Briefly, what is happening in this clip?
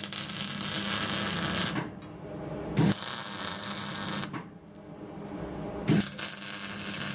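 MIG welder laying a series of short welds.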